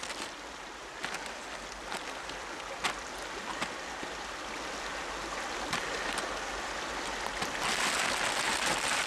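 Plastic zip-top bag crinkling and rustling as trout fillets are handled and shaken in flour and blackening seasoning, with scattered sharp crackles, then much louder, dense rustling for about the last two seconds.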